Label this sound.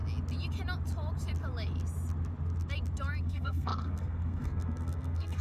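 car interior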